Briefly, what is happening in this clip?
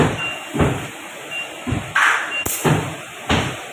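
A forklift at work with a heavy crated load: a string of irregular knocks and clunks.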